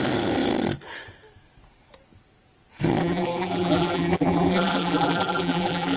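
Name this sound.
snoring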